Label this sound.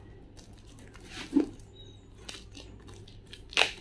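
packaging tearing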